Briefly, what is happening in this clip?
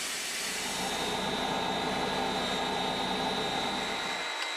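Alberni Pacific 2-8-2 tank steam locomotive hissing steam, a dense steady hiss.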